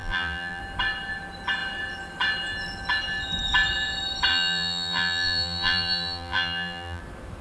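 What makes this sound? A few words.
train bell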